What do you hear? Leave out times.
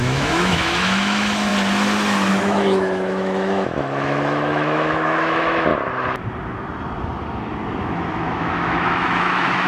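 Audi A3 1.4 TFSI turbocharged four-cylinder with a full 2.5-inch Magnaflow exhaust, accelerating hard. The revs rise and drop back through gear changes, and the throttle cuts off sharply. Between pulls the exhaust runs rough and crackly at lower revs.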